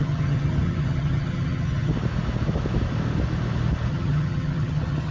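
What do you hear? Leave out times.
Car cabin noise while driving slowly: a steady low rumble of engine and tyres, heard from inside the car.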